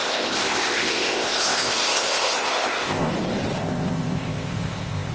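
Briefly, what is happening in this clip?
Jet engine of a delta-wing jet fighter running on the ground, a loud steady rushing noise.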